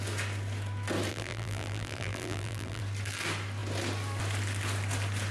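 A plastic courier mailer being slit with a box cutter and torn open by hand: crinkling and rustling of the plastic with several sharp tearing bursts, the loudest about three and a half seconds in. A steady low hum runs underneath.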